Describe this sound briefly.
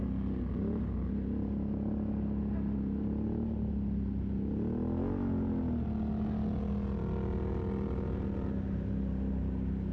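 Can-Am ATV engine running under way, its revs rising and falling with the throttle.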